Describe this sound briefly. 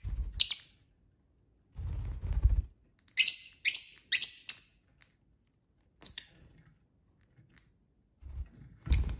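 Pet lovebirds chirping in short, high, scratchy calls, now single and now in busy runs of rapid chirps.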